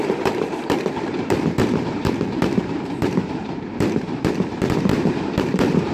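Aerial fireworks bursting overhead: a rapid, irregular run of sharp bangs and crackles, about three to four a second.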